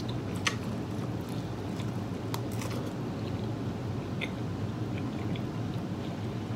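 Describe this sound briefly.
A person biting kernels off a boiled corn cob and chewing, with scattered sharp mouth clicks over a low steady hum.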